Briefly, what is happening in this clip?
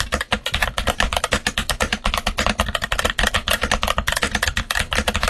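Continuous fast typing on a Redragon K530 mechanical keyboard with Redragon Brown tactile switches and Cherry-profile doubleshot ABS keycaps, dampened with a Tempest mod, switch pads and felt: a steady stream of keystroke clacks.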